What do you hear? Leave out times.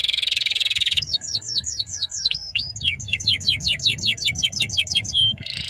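Domestic canary singing: long runs of fast repeated notes alternate with buzzy rolls and rapid trills.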